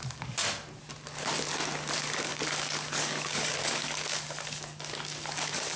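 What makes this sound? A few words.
packaging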